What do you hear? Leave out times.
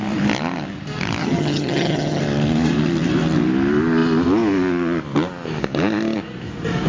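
Motocross dirt bike engines revving up and down, their pitch rising and falling again and again as the bikes work the track.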